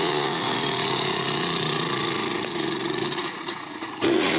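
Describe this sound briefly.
IZh Planeta 5 motorcycle's single-cylinder two-stroke engine running, its speed rising and falling.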